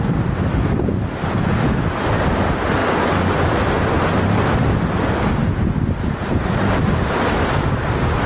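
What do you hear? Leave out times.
An ATV riding down a loose rocky mountain trail.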